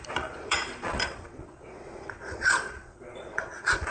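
Dough rolled by hand on a marble board, then cut into pieces with a kitchen knife: a few sharp taps of the blade against the stone, the loudest about two and a half seconds in.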